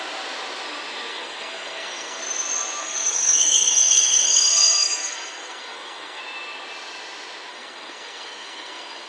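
Steel train wheels squealing against the rails for about three seconds, several high whistling tones at once, over the steady running noise of a train out of view. The squeal cuts off a little past the middle and the running noise fades lower.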